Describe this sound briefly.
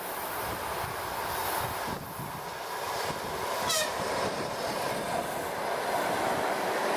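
Electric multiple-unit commuter train passing close by: rail and wheel noise from the cars grows louder and stays loud as the carriages go past.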